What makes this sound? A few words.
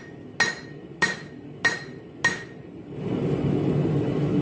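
hammer on anvil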